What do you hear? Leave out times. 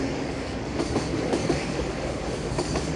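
Freight train of mostly empty Koki container flatcars rolling past, the wheels clattering over rail joints in a steady clickety-clack over a running rumble.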